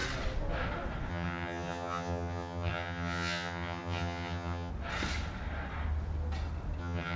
Puškinova ulica, Maribor, Slovenia - corners for one minute
one minute for this corner - puškinova ulica 3